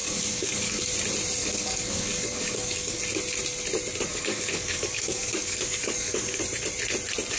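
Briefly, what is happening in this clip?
Fingertips patting and pressing soft dough flat on a wet plastic sheet over a steel plate: faint, quick, irregular taps and light plastic crinkles over a steady faint hiss.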